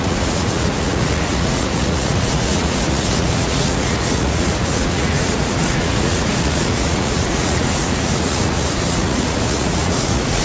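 Felt whiteboard eraser wiping marker writing off a whiteboard: a faint scrubbing in rapid, repeated back-and-forth strokes.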